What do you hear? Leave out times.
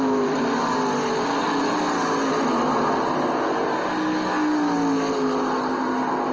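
Racing car engines at high revs, their pitch climbing and dropping again and again as cars accelerate, shift and pass, over a steady hiss.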